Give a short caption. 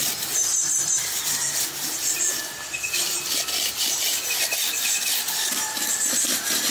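A hand-held stone scraped in quick, uneven strokes along a straight wooden arrow shaft, rasping the wood as it shapes it.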